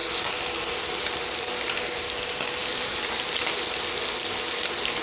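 Scallops frying in hot coconut oil in a cast-iron skillet: a steady sizzle with scattered sharp crackles and pops.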